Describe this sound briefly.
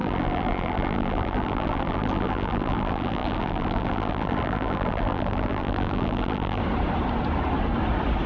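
Steady outdoor background rumble with no distinct events, the kind of low, even noise of storm wind and distant city traffic heard from a high balcony.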